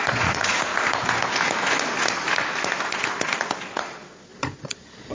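Audience applauding, with single loud claps from close by standing out at about three a second. It dies away about three and a half seconds in, leaving a few last claps.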